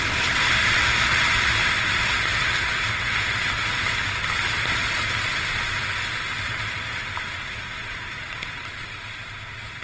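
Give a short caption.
Steady rushing hiss of a rider sliding fast down a groomed snow run, as picked up by a camera worn on the rider, with low wind rumble on the microphone.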